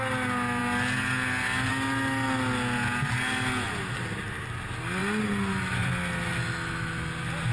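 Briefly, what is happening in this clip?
Ski-Doo Summit 800 two-stroke snowmobile engine running at high revs while ploughing through deep powder.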